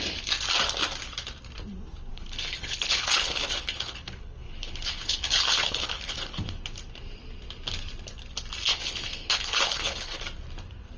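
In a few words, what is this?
foil wrapper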